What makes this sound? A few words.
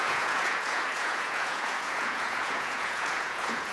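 applause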